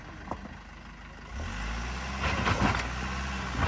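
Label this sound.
SUV engine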